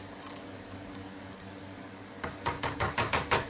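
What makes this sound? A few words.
hammer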